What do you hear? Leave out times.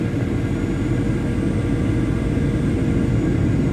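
Airliner cabin noise in flight: the steady drone of the engines and rushing air.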